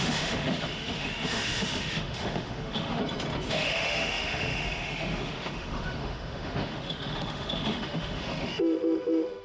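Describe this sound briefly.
Pennsylvania Railroad #643, an 0-6-0 steam locomotive, rolling along the track, heard close to its running gear: a steady rumble and wheel-on-rail clatter.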